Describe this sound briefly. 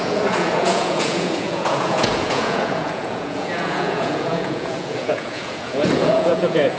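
Table tennis balls clicking off rubber paddles and the table in quick rallies, over the continuous murmur of voices in a large, echoing hall.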